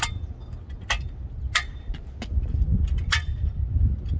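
Hinge locks of an aluminium multi-purpose folding ladder clicking as a section is unlocked, folded and locked into the work-platform position: about five sharp metallic clicks roughly a second apart, over low wind rumble on the microphone.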